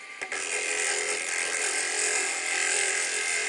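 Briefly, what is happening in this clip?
Gouge cutting the outside of a spinning macrocarpa pine bowl on a wood lathe, heard as a hissing cut.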